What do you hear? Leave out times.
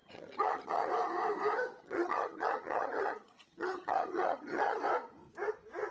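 Several guard dogs barking at once in a dense, nearly unbroken run of overlapping barks, with only a few brief pauses. This is alarm barking at an intruder approaching the house.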